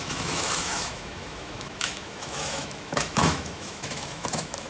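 Cardboard shipping box being opened by hand: tape and cardboard flaps rustling and scraping, with a sharp knock about three and a half seconds in and another near the end.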